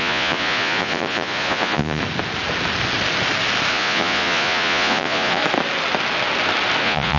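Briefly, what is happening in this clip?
Aerial fireworks shells bursting overhead: a continuous dense crackle from the falling stars, with many sharp bangs and pops scattered through it.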